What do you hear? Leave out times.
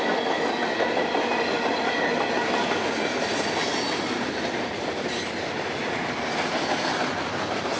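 Long freight train of hopper cars, flatcars and boxcars rolling past close by.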